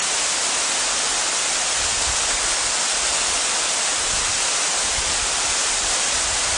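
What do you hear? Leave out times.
Steady rush of a waterfall pouring into a pool.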